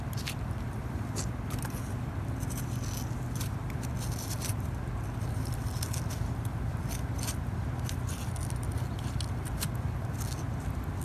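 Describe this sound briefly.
A knife and metal spoon cutting and scraping the flesh out of a halved green tomato: irregular small clicks and wet scrapes.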